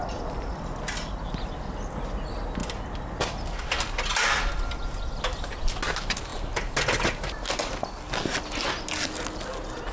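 Multi-position folding aluminium ladder clanking and rattling as it is carried and opened out into an A-frame: a loud metallic clank with a short ring about four seconds in, then a string of sharp clicks and knocks from its hinges and rungs.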